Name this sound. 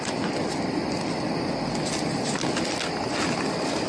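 plastic bag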